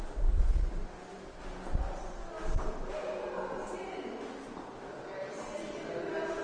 Muzej norosti, Museum des Wahnsinns, Trate, Slovenia - with clogs, walking the yellow colored hallway
Zgornja Velka, Slovenia, 20 June 2015